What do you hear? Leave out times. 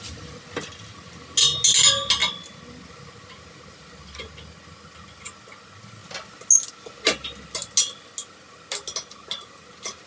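Scattered metallic clinks and knocks as a chrome ladder-style towel radiator is handled and fitted onto its wall brackets.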